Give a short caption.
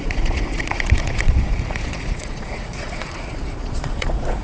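Baitcasting reel cranked to bring in a spinnerbait.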